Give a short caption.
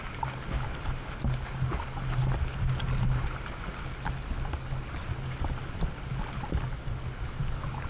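Sea water sloshing and splashing right at the microphone at the surface, with irregular slaps and thumps as waves and swimming strokes break over it. A steady low hum runs underneath.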